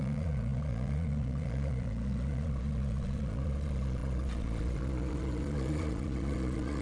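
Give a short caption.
McLaren P1's twin-turbo V8 running at low revs.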